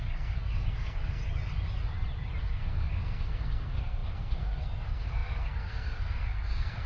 04:00 Berlin, Buch, Moorlinse - pond, wetland ambience
Deutschland